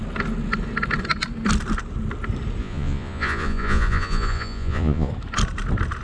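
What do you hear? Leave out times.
Bicycle riding: a steady rumble of wind and tyre noise.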